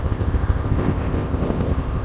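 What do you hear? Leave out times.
Motorcycle engine running at low revs with a steady, even exhaust pulse.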